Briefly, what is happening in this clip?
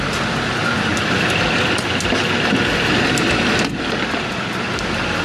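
Steady mechanical noise throughout.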